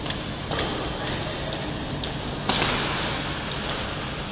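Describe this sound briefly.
Badminton rackets striking shuttlecocks in a feeding drill.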